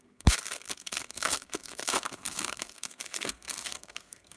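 Trading card pack wrapper being torn open and crinkled by hand, with a sharp knock about half a second in.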